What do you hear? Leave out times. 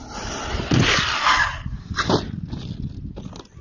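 Electric Traxxas X-Maxx 6x6 RC monster truck driving hard across grass, its motor and tyres tearing through dirt, the sound fading as it moves away.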